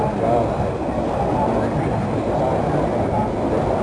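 Indistinct chatter of distant voices over a steady low rumbling background noise.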